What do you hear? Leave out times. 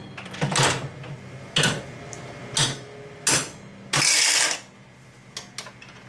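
Jennings Sun Chief five-cent mechanical slot machine being played over and over: a run of sharp metallic clicks and clunks from the handle mechanism and the reels spinning and stopping.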